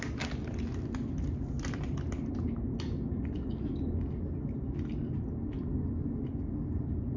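Someone chewing candy close to the microphone, with scattered sharp mouth clicks, over a steady low background hum.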